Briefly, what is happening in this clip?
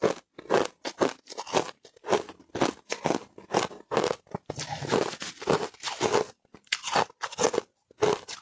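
Crushed ice being chewed and crunched between the teeth, close to the microphone.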